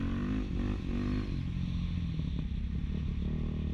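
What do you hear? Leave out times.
Beta 500 dual-sport motorcycle's single-cylinder four-stroke engine running through an FMF 4.1 muffler while riding. The revs rise several times and fall back between.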